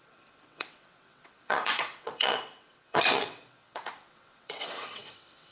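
Glass spice jars with plastic caps clicking and clinking as they are handled and set down: a light click about half a second in, a cluster of knocks about one and a half seconds in, the loudest knock about halfway, and a brief rattle near the end.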